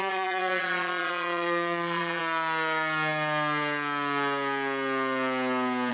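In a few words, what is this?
siren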